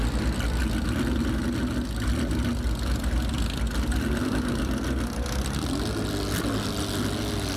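A race car's engine idling steadily with a low rumble.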